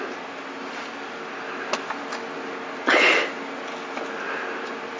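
Handling noise from unfastening an infant car seat base in a car's back seat: a few sharp clicks and one short rustling scrape about three seconds in, over a steady low hum.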